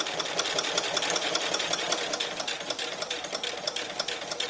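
Singer Quantum 7350 sewing machine running slowly, its needle stitching through felt in an even run of clicks over the motor's steady hum.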